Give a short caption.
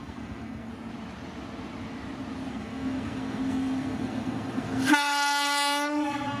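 Indian Railways train passing through a station at speed.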